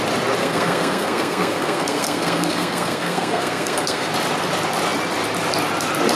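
Steady rain falling, an even hiss with scattered sharp ticks of drops landing close by.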